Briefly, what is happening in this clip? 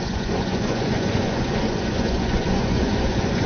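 Battered panfish fillets deep-frying in hot oil in a pot over a propane burner: a steady sizzle like rain.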